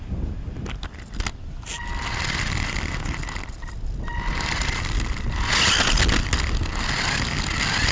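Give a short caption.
Small electric drive motor of a Mini Rock Climber RC truck whining as it drives over tarmac, over a rough rumble from the ground.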